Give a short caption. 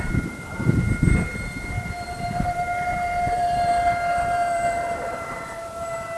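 Electric motor of a foam RC Sukhoi Su-35 parkjet in flight.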